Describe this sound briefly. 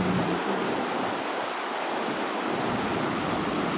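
Steady rush of river water cascading over a small drop, an even hiss that runs without change.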